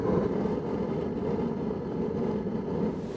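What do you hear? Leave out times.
Gas burner under an outdoor fryer pot running with a steady low rush of flame.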